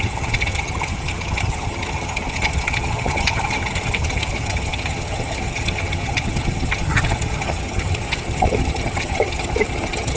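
Underwater ambience over a coral reef, heard through a camera underwater: a steady low rumble with scattered crackling clicks, a little louder in the second half.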